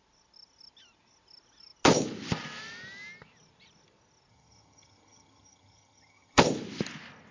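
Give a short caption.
Three well-spaced shots from Remington XR-100 rifles in .22-250, each a sharp crack with a short rolling echo.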